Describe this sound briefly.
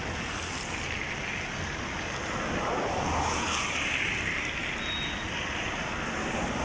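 City ambience.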